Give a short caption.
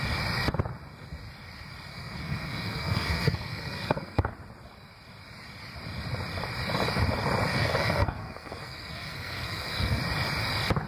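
Aerial fireworks bursting: booms that swell and fade in long, low rumbles one after another.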